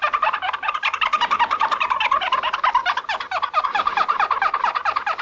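Fingers rubbing briskly back and forth over teeth: a fast, unbroken run of short rubbing strokes, each dropping slightly in pitch.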